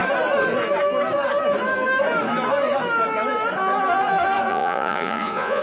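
Chatter: several people talking at once, their voices overlapping.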